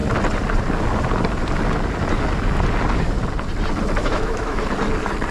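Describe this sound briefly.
Commencal Meta TR mountain bike descending a rough dirt trail: steady tyre noise on dirt and stones, broken by many small irregular knocks and rattles from the bumps, with wind noise on the microphone.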